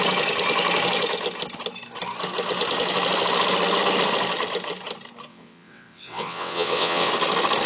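A Singer 15-75 sewing machine, belt-driven by an external motor, running and stitching through layered cotton at a long stitch length, with a fast, even needle rhythm. It pauses briefly about one and a half seconds in, stops for about a second a little past halfway, then starts sewing again.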